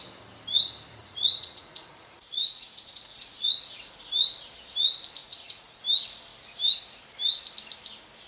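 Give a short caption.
Male common redstart calling.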